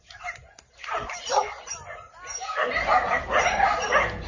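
Dogs barking, starting about half a second in and getting louder and busier from about two and a half seconds in, with people's voices mixed in.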